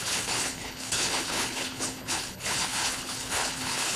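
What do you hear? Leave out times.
Plastic zip-top storage bag crinkling and rustling continuously as marinated chicken wings are squeezed and massaged around inside it, with a steady low hum underneath.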